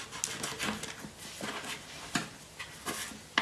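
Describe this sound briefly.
X-Acto craft knife blade scraping and shaving the excess ridge off the top edge of an epoxy resin bangle, in short irregular strokes. The resin is still slightly flexible, not fully cured, so it cuts easily.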